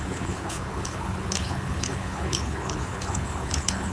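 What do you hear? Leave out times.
Young hedgehog eating dry kibble from a bowl.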